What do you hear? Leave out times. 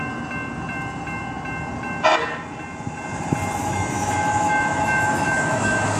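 Grade-crossing warning bells ring in a steady, pulsing ding as two light-rail trains, a Siemens P2000 and a Nippon Sharyo car, pass each other through the crossing.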